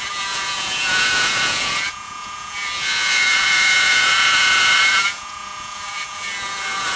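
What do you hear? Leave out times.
Bowl gouge cutting a spinning canary wood and bloodwood blank on a wood lathe.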